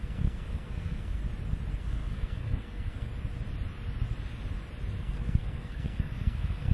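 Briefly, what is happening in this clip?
Steady low rumble of background noise with a faint steady hum.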